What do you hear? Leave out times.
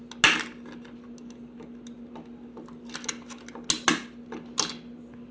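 Hard plastic toy parts of a cage-shaped candy-caddy toy clicking and clattering as they are handled.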